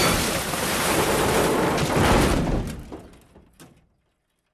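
Loud rushing, rumbling noise that fades out from about two and a half seconds in, with one faint knock as it dies away.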